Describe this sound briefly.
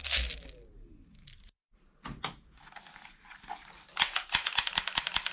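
Hard plastic toy guns clattering and clicking against each other as hands rummage through a box of them.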